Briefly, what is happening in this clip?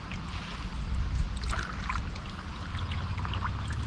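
Kayak paddle working the water: light splashes and trickling drips, scattered through the clip, over a low steady rumble.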